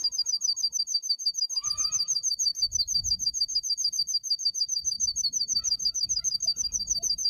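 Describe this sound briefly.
Domestic canary singing: a few short high phrases.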